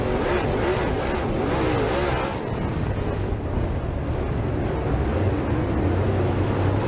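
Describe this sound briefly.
Super Late Model dirt race car's V8 engine at racing speed, heard from inside the cockpit. Its pitch rises and falls as the throttle comes on and off through the turns.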